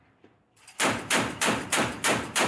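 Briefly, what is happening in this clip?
A 25 mm machine gun firing: three single shots.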